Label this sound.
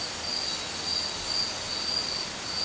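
cricket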